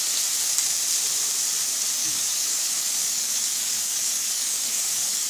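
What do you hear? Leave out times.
Vegetables (tomato slices, peppers and mushrooms) sizzling steadily on a hot plancha griddle, with a few faint clicks of metal tongs against the plate as they are turned.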